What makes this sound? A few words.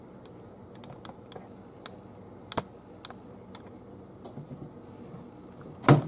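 oven tray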